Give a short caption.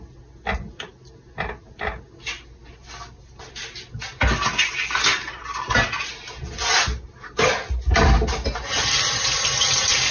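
Kitchen tap running in several separate spells, with clatter and a few sharp knocks of dishes or pans being handled between them.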